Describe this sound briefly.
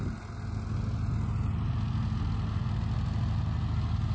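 Ford 4000 tractor engine running steadily as it carries the hay grapple.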